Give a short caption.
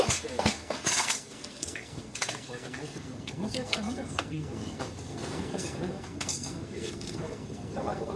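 Metal tyre levers clinking and knocking against the spoked rim of an enduro wheel while a knobby tyre is levered off, many sharp clicks scattered throughout, over a background of voices.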